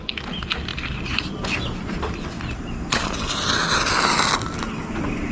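A safety match struck on a matchbox: small clicks of the box being handled, then one sharp strike about two and a half seconds in, followed by the hiss of the match head flaring for a little over a second.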